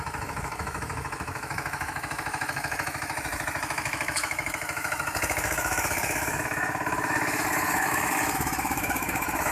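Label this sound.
power tiller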